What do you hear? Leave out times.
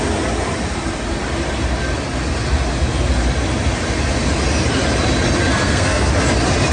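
Norfolk Southern freight train rolling past.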